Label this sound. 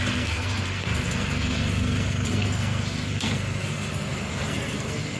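vehicle engine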